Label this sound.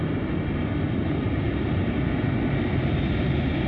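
vehicle engine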